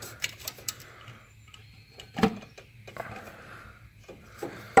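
Shop rags being tucked down around an engine's valve cover: cloth rustling with scattered light clicks and two louder knocks, about two and a half seconds in and near the end, as hands brush against hoses and parts.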